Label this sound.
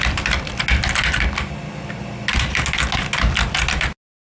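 keyboard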